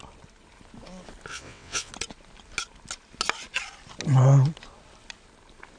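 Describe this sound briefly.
A metal spoon clinking and scraping in a small metal cup as a man eats, in short repeated clicks.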